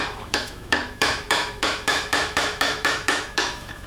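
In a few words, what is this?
hammer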